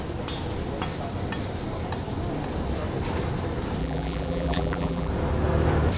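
Beef steaks sizzling on a hot flat-top iron griddle, a steady frying hiss. A few sharp clicks come from a metal spatula scraping and tapping the plate as the meat is turned.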